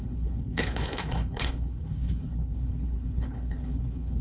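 Small plastic miniature figures clicking and clattering as they are handled and set down in a pile on a wooden table: a cluster of clicks about a second in, then a few fainter ones near the end.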